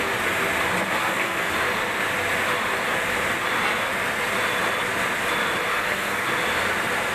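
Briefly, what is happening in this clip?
Metal lathe running, its cutting tool turning a large steel ship main-engine bearing part held in a four-jaw chuck: a steady harsh cutting hiss.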